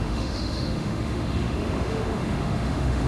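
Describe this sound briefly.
Outdoor ambience in a park.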